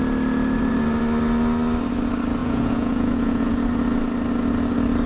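KTM EXC 125's two-stroke single-cylinder engine running at steady revs under way, heard from the rider's own bike; its note steps up a little about one and a half seconds in.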